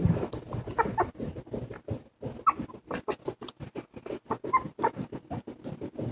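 Newborn silky terrier puppy giving a few short, high squeaks, over a quick run of soft ticking and scuffling sounds.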